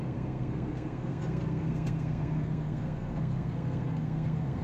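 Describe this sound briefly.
Car driving at road speed, heard from inside the cabin: a steady low engine hum with tyre and road noise.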